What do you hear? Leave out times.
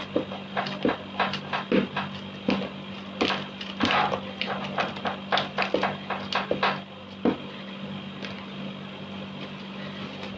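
Clicks and taps of hands working with utensils and packaging at a kitchen counter.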